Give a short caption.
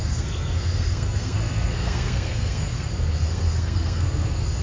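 Forest ambience.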